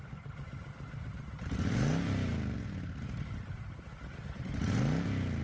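2010 Honda Fury's 1300 cc liquid-cooled, fuel-injected V-twin idling and revved twice, about one and a half seconds in and again about four and a half seconds in, each rev rising and dropping back to idle.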